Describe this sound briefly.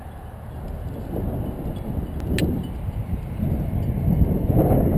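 Wind buffeting the microphone in gusts, a low rumble that swells and fades, with three sharp clicks.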